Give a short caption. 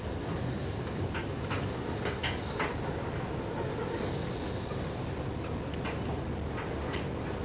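Escalator machinery running with a steady low rumble, with scattered light clicks and taps from the moving steps and footsteps.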